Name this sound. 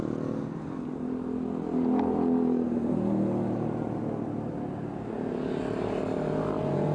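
motorcycle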